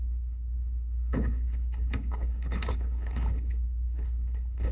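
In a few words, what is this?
printer ink tank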